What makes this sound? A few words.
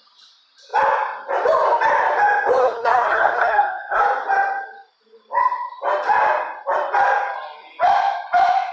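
dog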